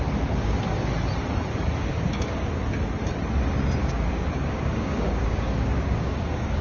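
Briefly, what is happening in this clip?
City buses running and manoeuvring, a steady low engine rumble with general traffic noise.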